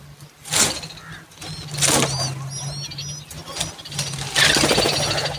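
Common babblers at the nest: short, high chirps come in quick runs, broken by several louder rustling bursts as the adult bird arrives at the nest of nestlings.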